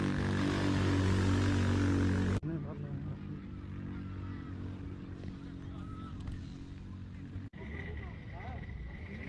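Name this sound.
quad bike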